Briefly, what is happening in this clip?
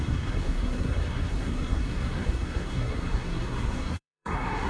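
Car driving.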